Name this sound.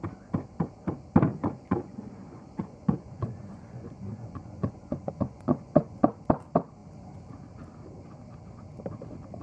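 knife chopping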